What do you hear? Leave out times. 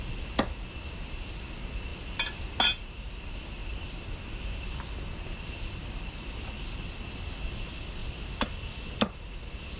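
A knife chopping black chicken into small pieces on a wooden log chopping block: about ten sharp, irregular chops. Under them runs a steady low rumble with a faint high whine.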